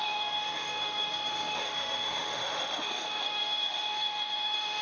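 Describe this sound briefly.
Rolling noise of an O gauge model train on garden-railway track, heard from on board the train. A high steady tone joins it.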